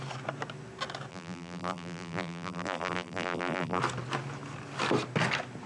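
Hand rummaging in a cardboard shipping case of carded Hot Wheels cars: plastic blister packs and card backs rustling and clicking against each other and the box, with two sharper knocks a little after four and a half seconds in.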